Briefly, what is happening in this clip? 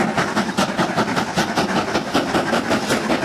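BR Standard 2-6-4T tank locomotive 80079 pulling away with a train, its steam exhaust beating sharply and evenly and quickening as it gathers speed.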